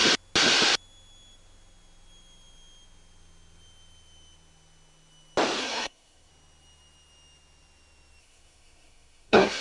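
Short bursts of loud rushing noise over the aircraft's headset intercom: two at the start and one about five and a half seconds in. Between them there is only a low hum and a thin whine that falls slowly in pitch.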